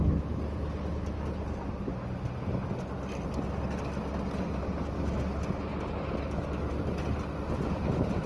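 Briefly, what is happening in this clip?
Pickup truck driving along a road, heard from its open bed: a steady low engine and tyre rumble with wind noise.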